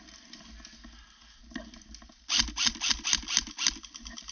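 M4-style airsoft rifle firing a fast full-auto burst of about a dozen shots over roughly a second and a half, starting about two and a half seconds in, with quieter rattling before and after.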